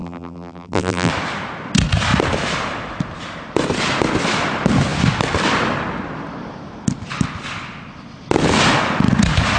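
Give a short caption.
Aerial fireworks bursting overhead in quick succession.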